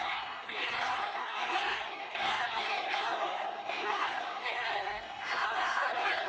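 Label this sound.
cheerleaders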